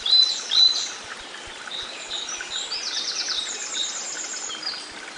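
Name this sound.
birds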